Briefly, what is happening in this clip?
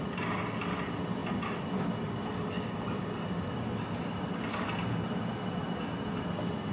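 A steady, loud mechanical drone with a thin constant high tone running under it, and a few brief crunchy bursts from chewing battered fried eggplant.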